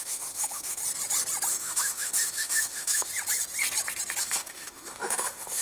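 Cuttlefish bone rubbed back and forth along a polished stainless steel knife blade in quick scraping strokes, scrubbing off leftover buffing compound.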